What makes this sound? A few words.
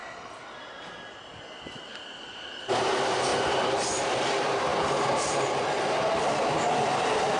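electric train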